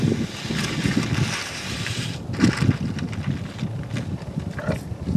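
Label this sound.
pouring mineral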